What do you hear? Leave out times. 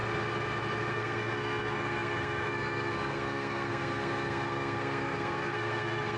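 Speedboat engine running steadily at speed, heard from inside the boat's cabin.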